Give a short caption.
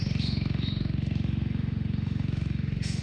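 Small birds chirping and calling now and then over a steady low rumble, like a distant motor.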